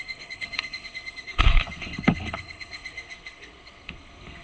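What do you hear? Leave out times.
A thrush splashing and fluttering at a small forest pool.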